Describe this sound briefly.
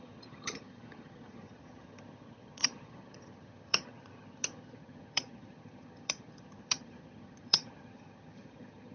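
Flintknapping: sharp clicks of flakes popping off the edge of a stone Clovis point as a hand-held flaking tool is pressed and struck along it against a leather hand pad.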